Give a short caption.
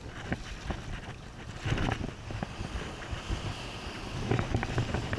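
Ocean surf washing and breaking at the shoreline, with wind buffeting the microphone.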